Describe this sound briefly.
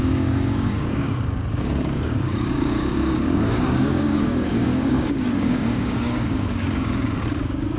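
KTM 300 EXC two-stroke enduro motorcycle engine being ridden hard on a dirt track, revving up and down constantly with the throttle.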